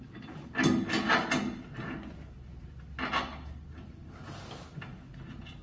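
Metal parts and hardware clattering and scraping while being fitted to the car's front suspension: a loud clatter about a second in, another just past three seconds, and a few softer knocks between.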